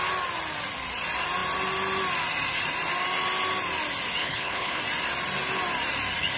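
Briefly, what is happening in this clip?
Electric hand drill running, drilling out an aluminium rivet in a mixer-grinder motor's end housing.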